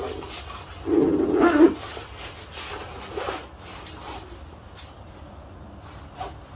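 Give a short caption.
Puffer jacket's fabric rubbing and rustling as it is handled and worn.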